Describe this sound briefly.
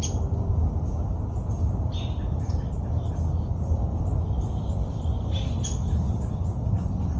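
Lakeside ambience: scattered short bird chirps and calls, irregular and overlapping, over a steady low rumble of a gentle breeze.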